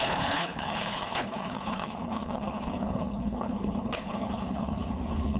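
S550 Ford Mustang's exhaust blasting hard for under a second, then the engine running on with two sharp cracks about three seconds apart. Near the end it changes to a steady engine idle.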